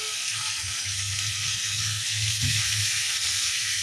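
Minced mutton and spice masala sizzling steadily in a hot frying pan as the wet, freshly washed meat is added by hand, over a low steady hum.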